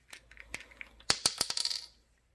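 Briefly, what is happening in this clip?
Small plastic cap of a peppermint essential oil bottle being twisted open and set down on a granite countertop: a few light clicks.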